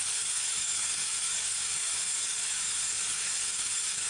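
Craftsman electric drill running at a steady speed with a wire wheel brush scraping against a steel hatchet head: a steady whine with a hissing scrape. The wire wheel is taking rust off the head and smoothing the metal.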